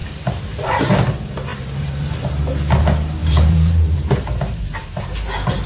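Metal slotted spoon stirring and scraping onions, tomato and spice powders sizzling in oil in a nonstick pot, in short repeated strokes. The masala is being fried until the raw smell of the spice powders goes.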